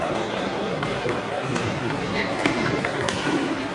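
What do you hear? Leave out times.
Table tennis balls clicking repeatedly against paddles and tabletops during rallies, over a steady background of voices.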